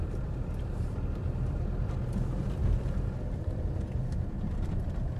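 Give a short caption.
Steady low rumble of a vehicle driving slowly along a rough dirt lane, heard from on board.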